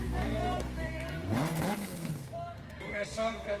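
Rally car engine running low and close by, then revved once about one and a half seconds in, rising and falling again as the car drives off. Crowd chatter and a voice underneath.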